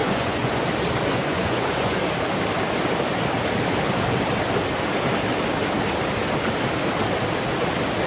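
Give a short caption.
Shallow rocky stream rushing over stones and small cascades: a steady, even rush of running water.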